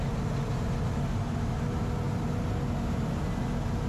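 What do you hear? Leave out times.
Crawler bulldozer's diesel engine running steadily and loudly, heard from inside the dozer's open, mesh-screened operator cab.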